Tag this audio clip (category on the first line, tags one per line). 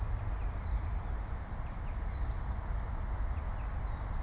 Soundscapes > Nature
raspberry-pi
alice-holt-forest
phenological-recording
meadow
natural-soundscape
field-recording
nature
soundscape